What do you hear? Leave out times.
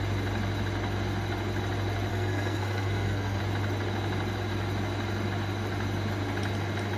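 A few light clicks and taps.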